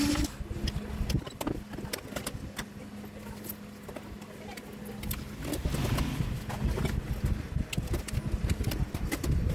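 Scattered clicks, taps and light rattles as a circuit board is handled and lifted out of a TV's metal chassis.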